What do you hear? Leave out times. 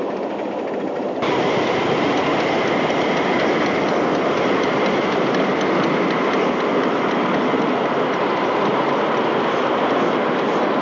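Ride-on miniature railway train rolling along small-gauge track, a steady rumble of wheels on rail with some clicking over the rail joints.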